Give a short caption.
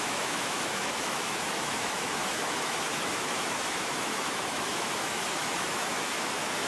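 Loud, steady rush of whitewater rapids: river water pouring over and around boulders.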